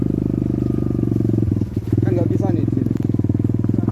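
A small motorcycle engine running steadily at low speed close by, easing off briefly about two seconds in.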